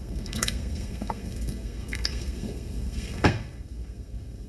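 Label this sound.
boiling pot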